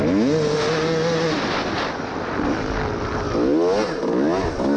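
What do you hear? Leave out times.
Motocross bike engine heard from the rider's helmet, revving up and down again and again as the rider accelerates, shifts and backs off.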